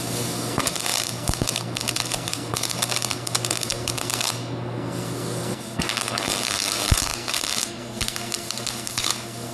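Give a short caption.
MIG welding arc crackling and sizzling on heavy steel, with irregular sharp pops over a steady low hum.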